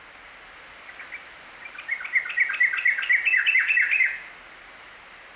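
A caged songbird sings one short, quick burst of chirping notes. It starts faintly about half a second in, runs loud for two seconds or so, and stops near the middle.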